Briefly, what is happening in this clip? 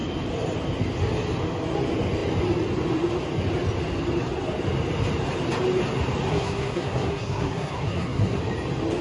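Freight train container wagons rolling past at speed, with a steady rumble of wheels on rail.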